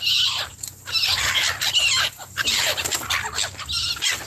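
A flock of gulls calling around someone feeding them bread: many short, harsh squawks overlapping, loudest near the end, over a low steady rumble.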